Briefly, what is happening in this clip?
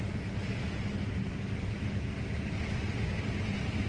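Heavy harvest machinery running steadily: a deep engine hum under a broad rushing hiss.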